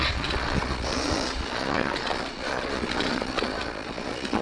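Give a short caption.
Wind rushing and buffeting over the camera microphone as a mountain bike descends a dirt trail at speed. Under it are the rolling of the tyres and scattered clicks and knocks of the bike rattling over the rough ground.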